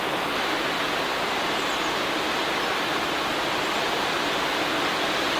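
Wind blowing through forest trees: a steady, even rustle of leaves and branches.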